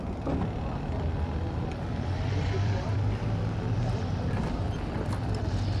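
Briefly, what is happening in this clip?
Hot rod roadster's engine running at idle, a steady low rumble, with a few sharp clicks over it.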